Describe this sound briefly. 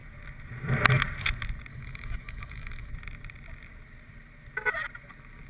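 Car driving on snowy streets: steady low engine and road rumble.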